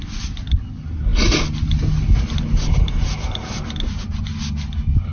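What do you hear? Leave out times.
Fingers bending and rubbing the metal rim of a JL Audio 15W0v3 subwoofer's mesh grille: faint scraping and small clicks.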